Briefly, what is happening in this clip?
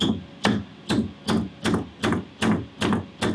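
Steel claw hammer driving a nail into a wooden block.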